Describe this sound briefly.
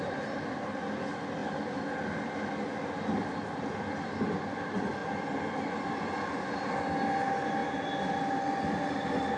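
Vancouver SkyTrain light-metro car with linear induction motors running at speed on elevated guideway, heard from inside the car: a steady rumble with several high whining tones held over it, and a couple of light knocks from the track.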